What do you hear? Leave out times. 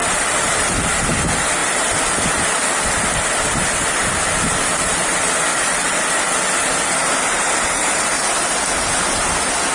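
Heavy downpour of rain: a steady, dense hiss of rainfall.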